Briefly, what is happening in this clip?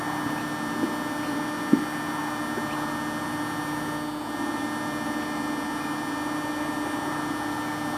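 A steady low hum.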